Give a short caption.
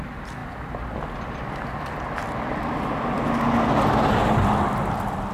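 A car passing on the street.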